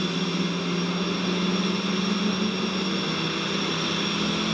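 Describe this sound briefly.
Several F/A-18 Hornet jet engines (twin General Electric F404 turbofans) starting up on the ramp. A steady high turbine whine sits over lower tones that slowly rise in pitch as the engines spool up.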